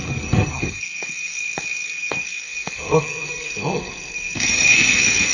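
An alarm clock ringing muffled inside a child's school backpack, a steady ringing that jumps much louder about two-thirds of the way in. Before that come a few light taps, like footsteps.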